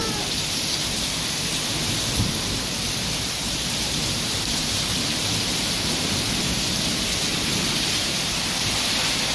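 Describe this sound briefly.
Heavy rain falling steadily.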